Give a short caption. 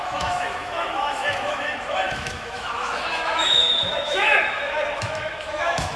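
Players calling and shouting in a large, echoing indoor football hall, with several dull thuds of a football being kicked on artificial turf.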